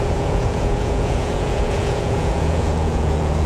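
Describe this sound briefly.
Bus engine and tyre noise heard from inside the cabin of a moving bus on a rain-wet road, the engine note stepping up and down in pitch as it drives, with a few sharp knocks and rattles.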